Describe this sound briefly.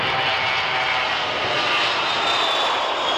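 Boeing 707 (CC-137) turbofan engines at takeoff power as the jet lifts off: a loud, steady jet roar with a high whine that slowly falls in pitch.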